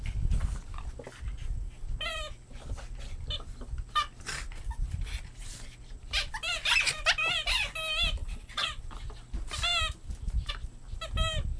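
Two Boston Terriers play-fighting and tugging over a toy, with repeated short, high, wavering squeaks: one about two seconds in, a cluster in the middle and several more near the end.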